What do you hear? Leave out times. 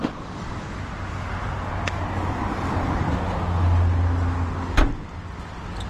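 A car's trunk lid slammed shut.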